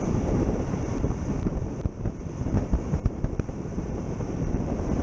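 Wind buffeting a microphone held outside the window of a moving Toyota Bandeirante, over the running of its diesel engine and the rumble of the 4x4 on a dirt road.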